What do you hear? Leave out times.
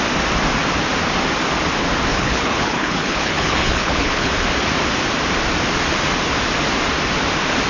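Steady rush of a waterfall cascading over rocks, an even hiss of falling water.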